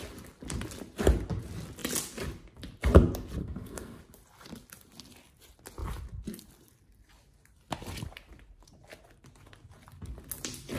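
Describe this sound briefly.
A large mass of glossy slime flecked with small beads being squeezed, folded and stretched by hand. It makes irregular sticky, squelching bursts, some much louder than others, with short quiet pauses between handfuls.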